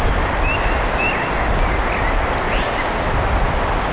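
Wind buffeting the microphone with a low rumble, and a songbird's short, high chirps, several of them in the first three seconds.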